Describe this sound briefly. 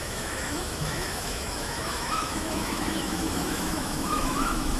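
Crows cawing several times.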